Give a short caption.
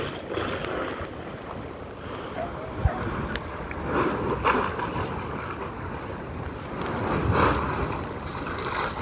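Wind buffeting the microphone over sea waves, rising and falling in surges.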